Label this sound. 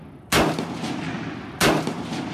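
rifle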